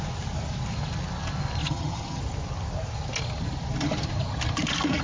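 A steady low rumble, with a single click partway through and a short burst of mechanical rattling and clicking near the end.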